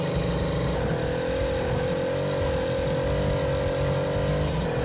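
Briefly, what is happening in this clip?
Two-stroke engine of a motorized bicycle running at a steady speed while the bike is ridden.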